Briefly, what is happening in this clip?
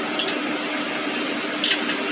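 Scattered metallic clinks and taps from hands and tools working the belt-tensioner bracket of a CD grinding machine, over a steady mechanical hum.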